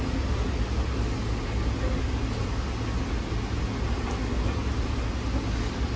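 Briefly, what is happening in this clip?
Steady low rumble of the Toronto Pearson Terminal Link's cable-hauled people-mover car running along its elevated guideway, heard from inside the car.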